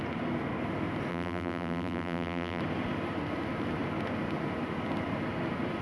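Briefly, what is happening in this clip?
Steady low background rumble with a faint hiss and two thin, faint steady tones; nothing starts or stops.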